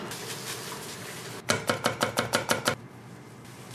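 A knife chopping quickly on a wooden cutting board, about ten rapid strokes in just over a second, after a steady hiss for the first second and a half.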